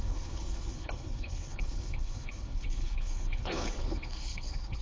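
Low rumble of a car's cabin as heard by a dash cam, with a steady ticking about three times a second. A little past three and a half seconds in comes a short noisy crash as two cars collide ahead.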